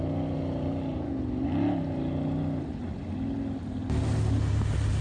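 Motorboat outboard engines running on the water, their pitch rising and falling. About three and a half seconds in, the sound changes suddenly to a louder, rougher engine sound with more rushing noise.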